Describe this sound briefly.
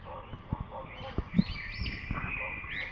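A dog barking repeatedly in short, pitched calls.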